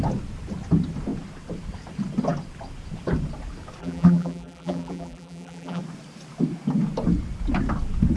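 Small waves slapping irregularly against the aluminum hull of a jon boat, a string of hollow knocks, with wind rumbling on the microphone.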